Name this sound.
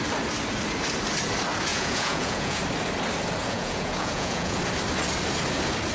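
freight train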